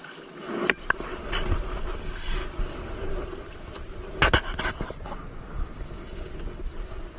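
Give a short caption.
A few sharp knocks and scrapes against a small outrigger boat's hull as a man climbs aboard onto the bow, over a low wind rumble on the microphone.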